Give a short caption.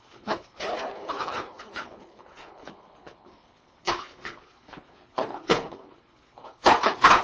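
Knocks, clicks and rattling from hands handling a pendulum oscillator while its springs are swapped.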